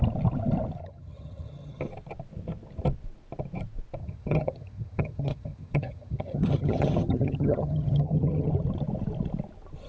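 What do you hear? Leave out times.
A diver breathing through a scuba regulator, heard underwater.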